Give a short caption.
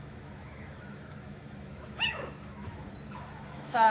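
Three-week-old Boston Terrier puppy crying.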